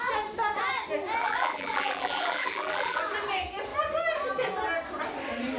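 A crowd of young children's voices calling out and chattering over one another, in a hall.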